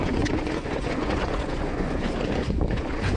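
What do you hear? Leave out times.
Mountain bike rattling and knocking over a rough, rocky trail at speed, with wind buffeting the microphone.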